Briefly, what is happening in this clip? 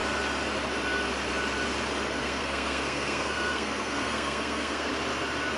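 XCMG motor grader's diesel engine running steadily as the machine backs away, with its reversing alarm beeping in an even rhythm over the engine noise.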